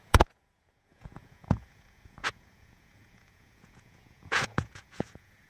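Handling noise in the engine bay: one loud sharp click about half a second in, then scattered softer clicks, knocks and rustles, with a small cluster near the end.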